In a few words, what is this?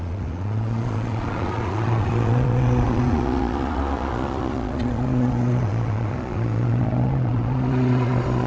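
aircraft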